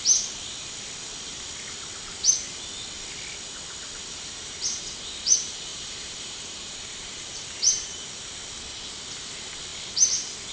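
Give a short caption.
Forest ambience: a steady high insect drone.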